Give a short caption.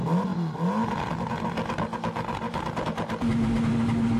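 Twin-turbo Toyota MR2 drag car making a pass.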